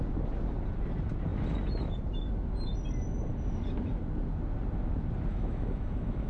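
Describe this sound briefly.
Bus running along the road, heard from the driver's seat: a steady low engine drone with occasional knocks and rattles and a few short high beeps.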